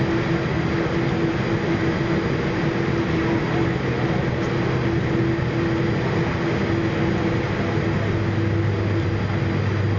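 Cabin noise inside a Boeing 787 taxiing on low engine power: a steady rush of air with a constant engine drone, and a deeper hum growing stronger near the end.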